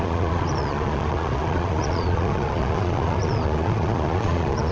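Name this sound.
black phoebe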